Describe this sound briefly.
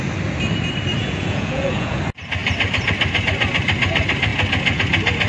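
Outdoor roadside ambience.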